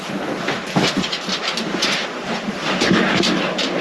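A dog faintly heard, with a few light clicks.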